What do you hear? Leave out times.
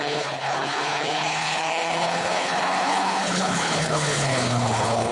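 Small hatchback slalom race car's engine revving hard. Its pitch drops and climbs again several times as the car slows for and accelerates out of the cone chicanes.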